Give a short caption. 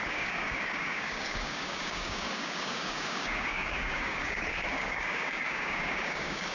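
Rushing water of a shallow rocky stream running over small rapids, a steady hiss.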